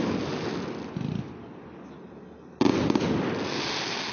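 Aerial firework shells bursting overhead, one just as the sound begins and another about two and a half seconds in. Each burst is followed by a dense crackle that fades away.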